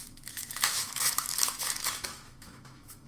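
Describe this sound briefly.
Trading card packs torn open and their foil wrappers crinkling, in repeated bursts of rustling with short pauses, as the cards are handled.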